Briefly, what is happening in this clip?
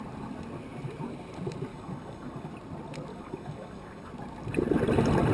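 A scuba diver breathing through a regulator, heard underwater through the camera housing.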